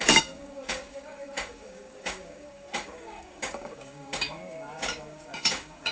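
Blacksmith's hammer striking metal on the anvil in a steady rhythm, about one blow every two-thirds of a second, each a sharp metallic clink with a short ring, during hand forging.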